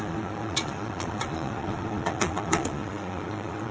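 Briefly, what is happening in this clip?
Steady low electrical hum.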